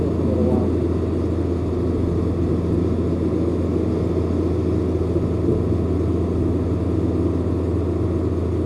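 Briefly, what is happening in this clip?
A motor running steadily, a constant low hum with fainter even tones above it.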